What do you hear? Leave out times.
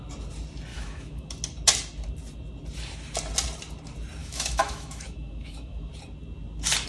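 Oreo-and-butter crumb base being spread and pressed into a springform pan: irregular scraping and light taps of a utensil against the pan.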